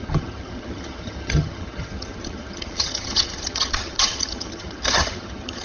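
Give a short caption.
Foil trading-card pack wrappers being torn open and crinkled by hand.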